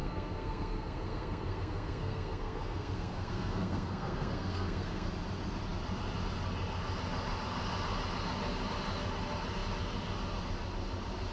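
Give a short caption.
Steady rumble of the Vande Bharat Express (Train 18), an engineless electric multiple-unit, running at speed, heard from inside the coach.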